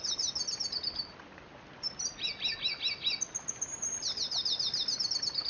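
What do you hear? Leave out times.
Red siskin singing: a rapid run of high twittering phrases and buzzy trills.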